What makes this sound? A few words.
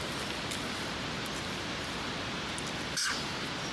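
bird call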